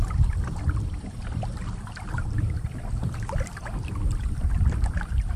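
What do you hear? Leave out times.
Old Town Sportsman fishing kayak underway across calm water: a steady low rumble of water moving along the hull.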